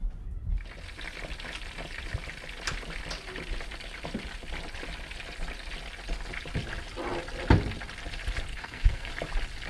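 Breaded chicken pieces frying in bubbling oil in a deep pan: a steady sizzle full of fine crackles and the odd sharper pop, coming in about half a second in.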